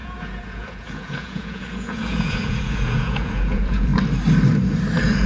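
Ice hockey skates scraping and carving the ice, growing louder as players rush in on the goal, with a few sharp stick or puck knocks about three to four seconds in.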